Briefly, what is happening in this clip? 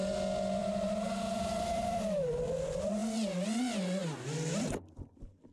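Brushless motors of an FPV racing quadcopter (Cobra Champion 2207 2450kv on 4S, DAL Cyclone 5-inch props) whining, the pitch rising and falling with throttle as it flies.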